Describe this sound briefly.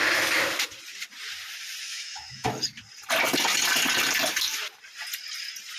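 Water running from a plastic pipe and splashing into a bucket of water, in two spurts.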